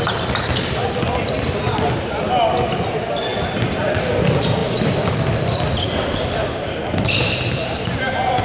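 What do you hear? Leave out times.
Indoor basketball game in a large gym: the ball bouncing on the hardwood, sneakers squeaking and players and spectators calling out, with the sound echoing around the hall.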